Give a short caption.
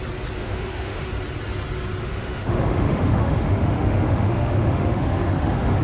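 Steady hum of a passenger ship's engines and machinery heard inside a sleeping deck, with a faint steady tone.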